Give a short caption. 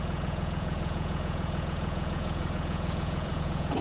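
Steyr tractor engine running steadily, driving the vacuum pump of a slurry tanker.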